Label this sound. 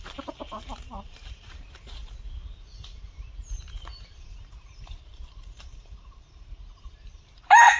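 rooster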